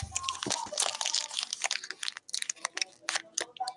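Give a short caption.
Foil wrapper of a 2019-20 Panini Prizm basketball card pack crinkling and crackling in the hands as it is worked open.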